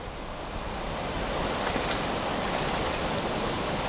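Steady rushing water noise of sea surf washing over rocky shallows, growing a little louder about one and a half seconds in.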